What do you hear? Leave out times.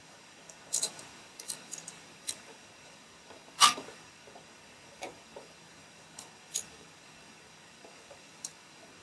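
Scattered light metal clicks and taps as a sewing machine's metal needle plate is set back in place by hand and its screws fitted.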